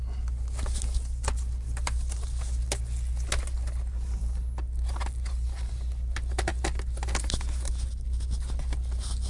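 Scattered clicks and light knocks of a laptop's plastic chassis and hinge being pushed and worked apart by hand, over a steady low hum.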